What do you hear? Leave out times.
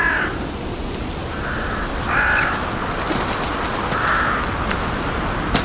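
Crows cawing.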